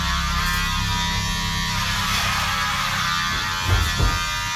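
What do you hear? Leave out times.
Electric hair clippers buzzing steadily as they cut a child's hair.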